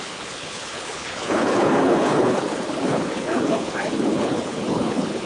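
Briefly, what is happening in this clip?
Heavy thunderstorm rain pouring onto pavement and a terrace roof, a dense steady hiss.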